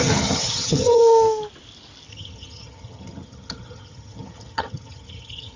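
A faint fizzing hiss of Alka-Seltzer in test tubes, with a short steady tone about a second in. Both cut off suddenly, leaving only a few faint plastic clicks as caps are pressed onto the tubes.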